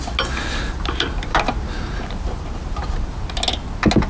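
A few scattered light metallic clicks and taps of a socket on a long extension bar being fitted to and worked on a bolt of a lawnmower engine.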